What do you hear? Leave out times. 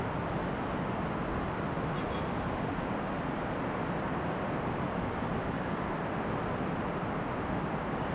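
Heavy rain falling steadily, a dense even hiss.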